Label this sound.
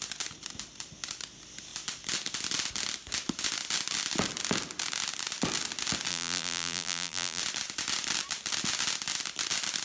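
firework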